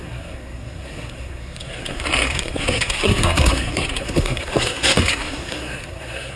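Footsteps crunching quickly over dry leaf litter and twigs, with several sharp knocks, about two seconds in and lasting some three seconds.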